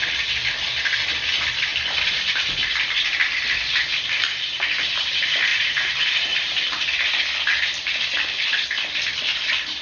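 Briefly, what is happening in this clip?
Whole fish and garlic cloves sizzling in hot oil in a wok: a steady, dense hiss with scattered small crackles.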